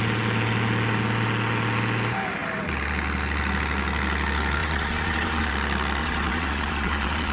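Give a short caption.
Diesel engines of heavy farm machinery, forage harvester and tractors, running steadily under load during maize chopping.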